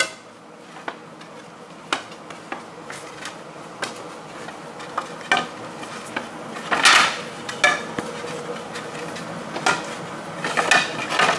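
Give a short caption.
Irregular wooden knocks and clinks of a cooper handling barrel staves and setting them up inside an iron hoop, over a steady low hum.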